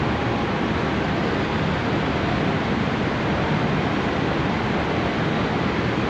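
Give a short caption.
A ferry's machinery and ventilation making a steady, even rushing drone across its enclosed car deck.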